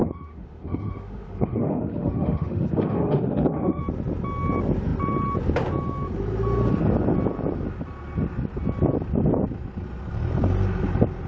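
Backup alarm on a 2007 John Deere 310SJ backhoe beeping a little over twice a second while the machine reverses, over its four-cylinder diesel engine running, with scattered knocks and clatter. The beeping stops about nine and a half seconds in.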